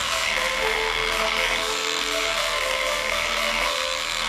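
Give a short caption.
Heiniger Xplorer cordless cattle clipper running steadily while shearing a cow's coat.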